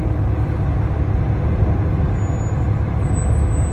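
Heavy tractor-trailer truck's diesel engine running with a steady low rumble as the truck moves slowly.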